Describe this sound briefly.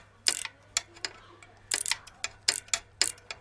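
Small ratcheting hex driver clicking in quick runs as the oil drain screw is turned out of a Rohloff Speedhub 500/14 hub shell.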